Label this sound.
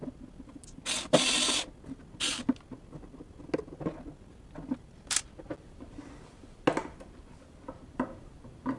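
electric screwdriver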